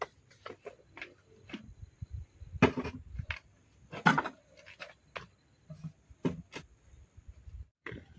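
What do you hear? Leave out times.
Metal pots, lids and a plastic container being handled and set down on a bamboo rack.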